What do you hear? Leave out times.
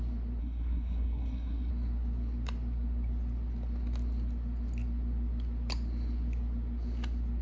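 Carving knife paring small cuts into a block of wood by hand, heard as scattered, irregular faint clicks and scrapes of the blade, over a steady low hum.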